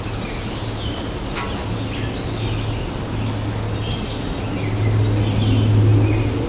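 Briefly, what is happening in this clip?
Forest ambience.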